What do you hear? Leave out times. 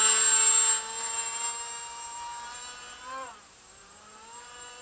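Small RC foam plane's motor and propeller whine, its pitch rising and falling with the throttle.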